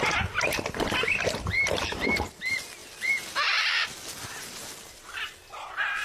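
A blue-and-gold macaw's beak knocking and scraping at a green coconut, mixed with bird calls: four short chirps in quick succession, then one loud, harsh screech about three seconds in, and a few more calls near the end.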